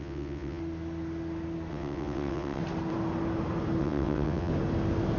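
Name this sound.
hum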